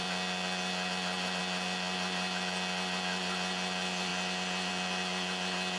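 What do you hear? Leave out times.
Champion portable generator's small single-cylinder engine running steadily at governed speed.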